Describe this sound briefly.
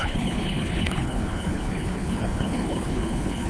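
Outdoor ambience.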